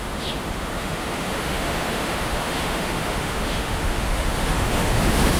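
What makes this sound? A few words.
waves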